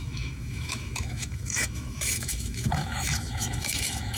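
Trading cards being handled and sorted on a wooden table: soft rustles and light clicks of card stock, with two sharper clicks about three and four seconds in.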